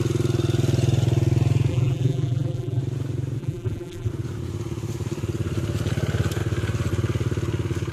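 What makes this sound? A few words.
motorcycle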